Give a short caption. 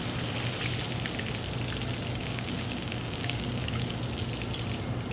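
Water-based hydraulic operating fluid draining from the seam of a Cameron ram BOP bonnet as it is pried back from the intermediate flange, pouring in thin streams and splattering steadily, with a low steady hum underneath.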